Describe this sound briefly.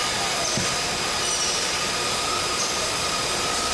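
Steady factory-floor machinery noise, with several constant high-pitched tones and an occasional falling squeal.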